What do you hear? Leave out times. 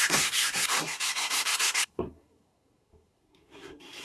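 Hacksaw cutting through a block of cured epoxy resin in several runs of quick back-and-forth strokes, with short pauses between.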